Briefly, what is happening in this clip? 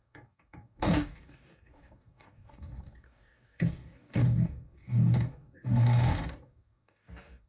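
Bonis fur sewing machine being worked by hand: several loud knocks and clatters.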